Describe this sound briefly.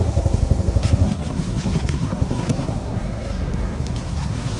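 A motor vehicle engine runs steadily in the background.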